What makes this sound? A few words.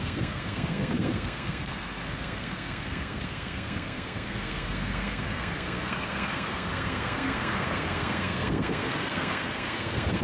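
rain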